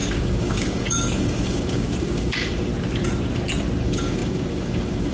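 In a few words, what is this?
chopsticks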